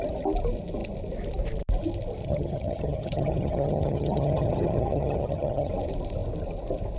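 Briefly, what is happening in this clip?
Scuba regulator breathing heard through an underwater camera.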